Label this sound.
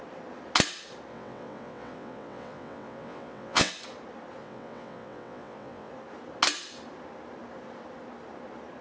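air pistol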